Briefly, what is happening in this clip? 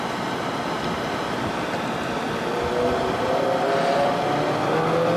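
Steady background rumble of a street at night.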